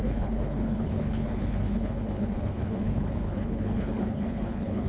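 Steady low rumble with an even hum from a running vehicle, with a few faint clicks.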